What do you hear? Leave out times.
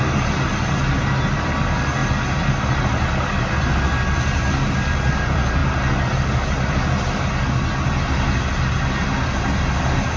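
Helicopter's turbine engines running while it sits on the ground: a loud, steady whine over a low rumble, unchanging throughout.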